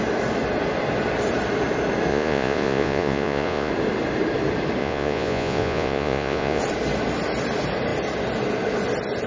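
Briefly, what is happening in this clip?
An HXD3C electric locomotive and its train of passenger coaches rolling past steadily, the wheels running on the rails.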